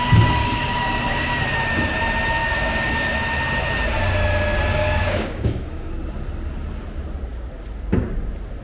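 Electric lift-bed drive running as it raises the bed, a steady motor whine that sinks slowly in pitch and stops abruptly about five and a half seconds in. A knock comes just after it starts, and a lighter thump comes later.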